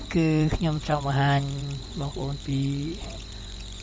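Speech: a narrator's voice talking in phrases, over a faint steady hum.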